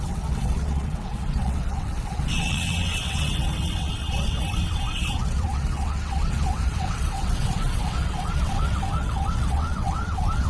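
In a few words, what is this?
siren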